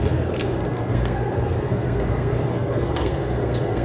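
Cooked blue crab being picked apart by hand: a few faint, scattered clicks and snaps of shell over a steady low background hum.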